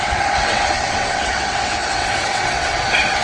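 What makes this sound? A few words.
water pump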